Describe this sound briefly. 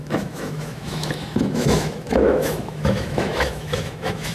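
Plywood box parts knocking and rubbing together as a back panel is slid into a glued, box-jointed case: a run of wooden knocks.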